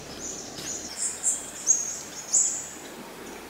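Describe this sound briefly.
Forest birds calling.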